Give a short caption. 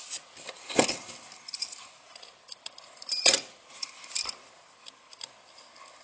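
Scattered small clicks and taps of wires and a small circuit board being handled, as stripped wires are pushed into screw terminal blocks and a small screwdriver is set on the terminal screws.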